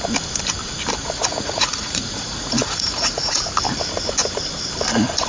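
Close-up eating sounds from a man tearing roast duck meat off the bone by hand and chewing it, with scattered sharp wet clicks and lip smacks.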